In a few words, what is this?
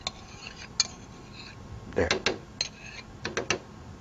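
cookware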